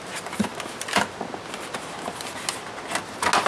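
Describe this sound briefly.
Irregular plastic clicks and knocks as an Alienware M17x R3 laptop is handled and its plastic bottom cover is taken off, ending in a louder clatter with a few dull knocks as the cover comes away.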